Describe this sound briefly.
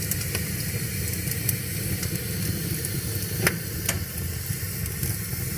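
Split logs burning with tall flames in a steel fire pit.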